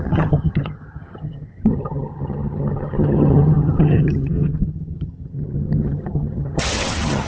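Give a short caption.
Water churned by swimming elephants sloshing and splashing around a camera at the surface, heard muffled through its waterproof housing as it dips in and out of the water, in irregular low surges.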